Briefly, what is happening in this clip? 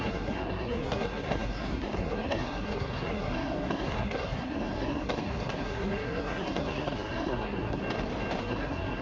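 Freight train of autorack cars rolling past: a steady rumble of steel wheels on the rails with rapid clicks as the wheels cross rail joints, and a faint high ringing that comes and goes.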